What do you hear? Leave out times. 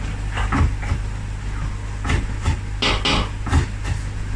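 Kitchen clatter: scattered knocks and clinks of a spoon against a stainless-steel pot and a knife on a wooden chopping board.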